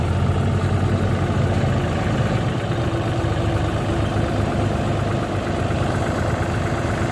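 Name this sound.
tractor engine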